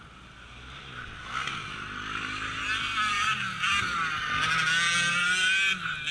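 Motocross bike engines revving, growing louder to a peak about four and a half to five and a half seconds in, then dropping off.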